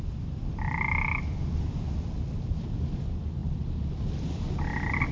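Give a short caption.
A frog croaking at night.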